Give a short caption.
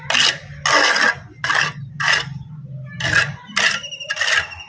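Steel trowel scraping and smoothing wet cement mortar on a concrete roof slab in a run of short, irregular strokes, packing cement around a pipe hole to seal it against leaks.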